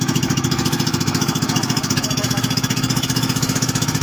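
Pumpboat's engine running steadily under way, a loud, rapid, even pulsing.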